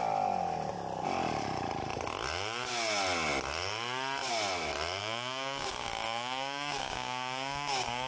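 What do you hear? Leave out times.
Tecomec chainsaw ripping a coconut log lengthwise into lumber, freehand.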